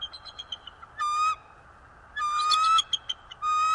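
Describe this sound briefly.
Bald eagle calling.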